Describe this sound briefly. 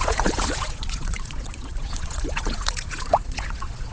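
Water splashing and dribbling at the surface.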